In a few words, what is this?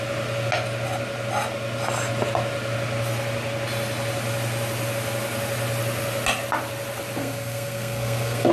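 cookware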